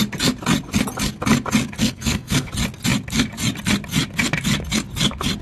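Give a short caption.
Fresh coconut half grated by hand against the toothed iron blade of a coconut scraper.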